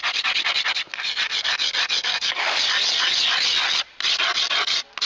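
Scratching letters onto skateboard grip tape: a gritty rubbing scrape in quick back-and-forth strokes, several a second, with short pauses between letters.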